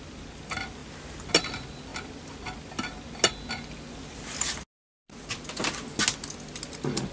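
Scattered light clicks and clinks of small brass and glass parts being handled on a bench, with a few sharper ticks. In the second half a glass clip-top jar spirit burner is picked up and its wire-clasp lid worked open, giving a run of quicker clinks.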